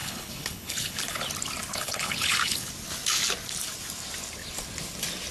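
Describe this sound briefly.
Water trickling and splashing off a long-handled skimmer as boiled rice is scooped out of a pot of boiling water, in repeated pours with louder splashes now and then.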